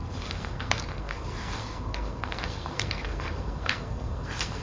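Pages of a book on a wooden book stand being turned by hand: a series of faint, short papery rustles and flicks.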